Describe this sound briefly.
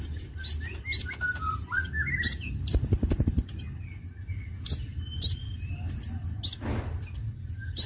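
Male kolibri ninja (konin) sunbird singing.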